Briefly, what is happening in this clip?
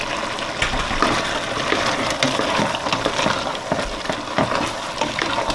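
Fish and okra soup sizzling in a hot stainless-steel pot just after the chopped okra goes in. Scattered knocks and scrapes against the pot break the steady sizzle.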